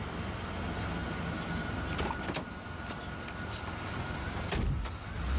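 Car engine idling low while door clicks sound and a car door is shut with a knock about four and a half seconds in. Just after, the engine note rises as the car pulls away.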